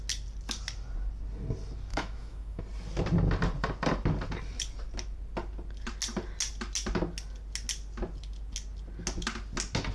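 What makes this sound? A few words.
toy pen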